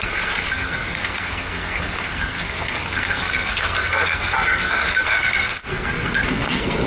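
Dogs moving about and sniffing along a wet forest trail: scattered small clicks, patter and snuffling close to the microphone. About five and a half seconds in, the sound changes abruptly to a lower, denser rustle of movement along the path.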